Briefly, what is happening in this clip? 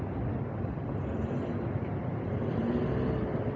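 City street traffic.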